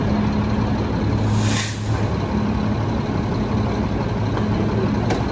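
Heavy diesel trucks running at idle with a steady low hum, with a short sharp hiss of released air from an air brake about one and a half seconds in.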